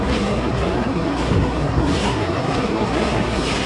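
Outdoor wind noise buffeting the microphone, a steady low rumble with faint gusty hiss above it.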